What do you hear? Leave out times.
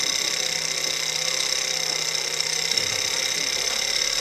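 Small twin-cylinder model Stirling engine running, heated by an alcohol burner: a steady high-pitched mechanical whir.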